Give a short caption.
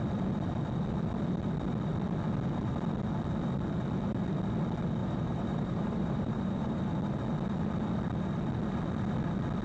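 Steady road and tyre rumble inside the cabin of a 2020 Hyundai Ioniq Electric cruising at expressway speed, with no engine note since the car is electric. A thin, steady high tone runs above the rumble.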